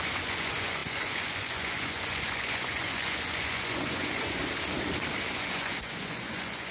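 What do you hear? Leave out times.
Hail and rain falling together, hitting the street and roofs in a steady dense hiss of many fine ticks.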